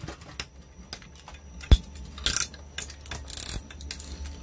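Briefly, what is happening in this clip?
Twin-shaft shredder's hooked steel cutters crunching hard plastic toys: a rapid, irregular crackle of snapping and cracking plastic over the steady low hum of the machine.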